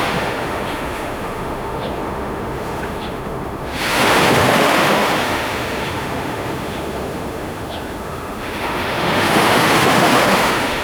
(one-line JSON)
{"title": "烏石鼻漁港, Taiwan - Small fishing port", "date": "2014-09-08 15:02:00", "description": "Thunder and waves, Sound of the waves, Small fishing port, Tourists\nZoom H2n MS+XY", "latitude": "23.23", "longitude": "121.42", "altitude": "7", "timezone": "Asia/Taipei"}